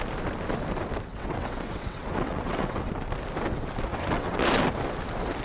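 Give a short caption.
Wind buffeting a moving camera's microphone as a skier descends a groomed piste, with skis hissing and scraping over packed snow.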